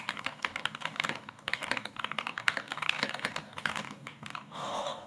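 Fast typing on a custom mechanical keyboard: a dense, rapid run of key clacks. A short breathy hiss comes near the end, with a few more keystrokes.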